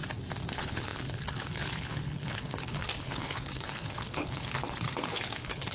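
Hot oil sizzling and crackling in a steel kadai as small fried mola fish are lifted out with a spatula: a steady hiss dotted with many small pops.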